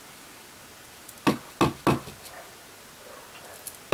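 Wood-mounted rubber stamp tapped down repeatedly onto a Basic Black ink pad to ink it: three short knocks about a second in, then another quick run of taps near the end.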